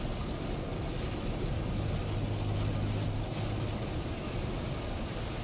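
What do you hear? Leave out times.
Hino heavy truck at highway speed in heavy rain, heard from inside the cab: a steady low engine drone under tyre-spray and rain noise.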